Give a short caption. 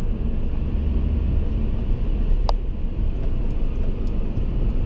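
Steady low rumble of road and traffic noise heard from inside a car moving slowly through a road tunnel.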